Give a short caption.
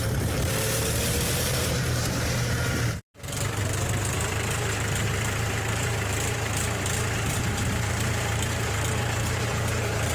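Tractor diesel engine running steadily while driving, a strong low drone with a broad hiss over it, heard from the driver's seat.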